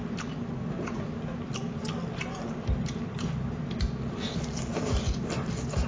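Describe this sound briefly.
Close-up wet chewing, sucking and smacking on boiled octopus tentacles: many short, irregular wet clicks over a steady low hum.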